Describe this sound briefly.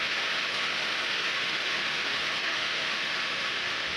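Large arena crowd applauding.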